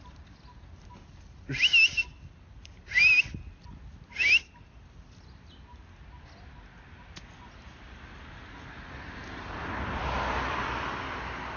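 Three short, loud whistles about a second and a half apart, each sliding upward in pitch. Later a broad rush of noise swells and fades.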